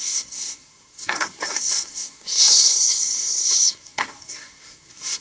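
Small plastic toy figurines being handled and moved about on a hard surface: a few light knocks and clicks, and a short rubbing hiss about two and a half seconds in.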